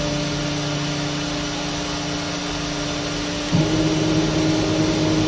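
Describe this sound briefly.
Flashforge Adventurer 5M Pro 3D printer's motors running through its first calibration, a steady whining hum.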